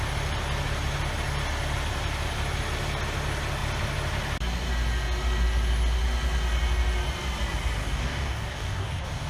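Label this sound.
crane engine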